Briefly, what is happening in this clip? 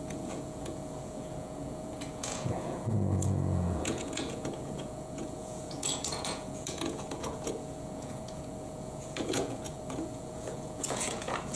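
Lego bricks being handled and pressed onto a model on a wooden tabletop: scattered, irregular plastic clicks and taps, over a faint steady hum.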